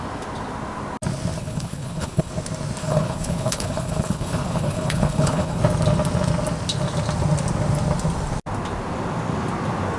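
Split oak pieces burning on a charcoal base in a smoker's firebox, crackling with many sharp pops and snaps over a low rush of fire. This lasts from about one and a half seconds in to about eight and a half seconds in; before and after it there is only a quiet steady background.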